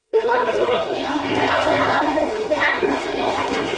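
A group of children chattering, many voices overlapping at once. It cuts in suddenly from dead silence a moment after the start.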